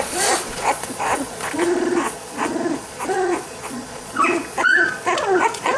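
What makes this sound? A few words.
puppy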